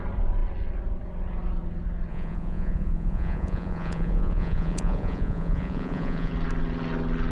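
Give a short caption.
High-wing single-engine light aircraft landing and rolling out along the runway, its propeller engine running at low power with a steady drone.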